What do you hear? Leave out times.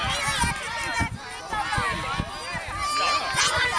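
Overlapping voices, many of them high-pitched young children's, shouting and chattering together.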